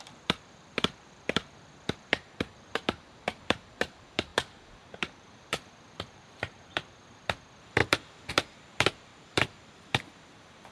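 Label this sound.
bamboo striking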